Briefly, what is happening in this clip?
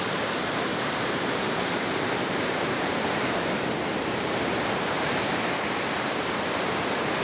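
Ocean surf washing in steadily on the beach, an even hiss with no single wave standing out.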